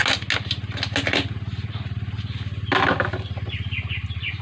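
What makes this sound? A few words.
knife on shell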